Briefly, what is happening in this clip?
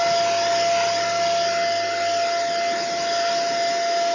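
Small two-stroke engine of a handheld lawn tool running steadily at high throttle, a constant whine that holds one pitch over a rush of noise.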